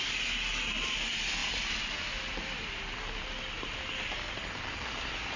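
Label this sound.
rain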